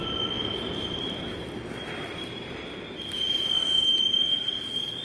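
Busan Metro Line 1 subway train in the tunnel: a low rumble with a steady high-pitched squeal or whine that grows louder about three seconds in.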